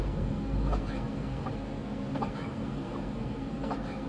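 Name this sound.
train wheels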